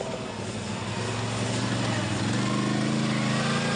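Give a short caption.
ATV (quad bike) engine running and revving up and down as it is ridden over rough ground.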